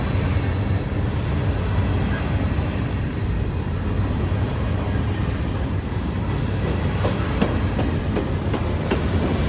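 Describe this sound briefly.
Freight train cars, covered hoppers and boxcars, rolling past close by: a steady rumble and clatter of steel wheels on the rails.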